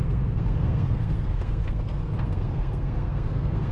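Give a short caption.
Semi-truck diesel engine running at a steady speed with road noise while driving, a constant low drone.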